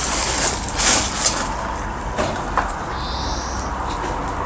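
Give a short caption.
Footsteps and rustling as someone pushes through brambles and undergrowth, leaves and twigs brushing and crackling.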